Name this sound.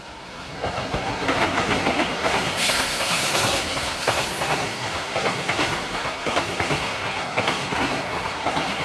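freight train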